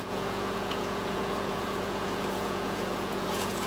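Steady low electrical hum from a running household appliance, over faint room noise.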